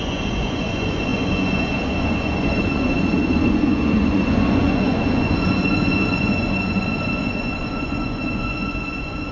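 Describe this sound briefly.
A train passing on the line.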